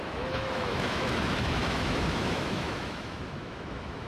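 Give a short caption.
Small ocean waves breaking and washing up a sandy beach.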